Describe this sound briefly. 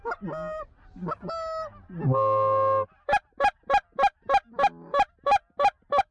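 Canada goose honks and clucks, loud and close: assorted calls and one long held note.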